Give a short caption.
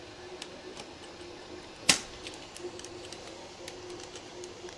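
A sheet of cardboard being handled and cut by hand.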